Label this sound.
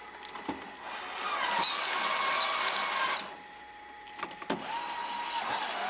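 gimbap machine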